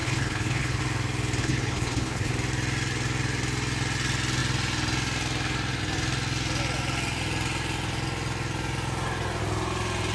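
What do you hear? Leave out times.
Small engine of a walk-behind mini tiller running steadily under load as it churns soil.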